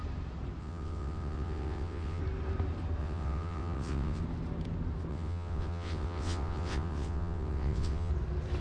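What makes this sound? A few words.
traffic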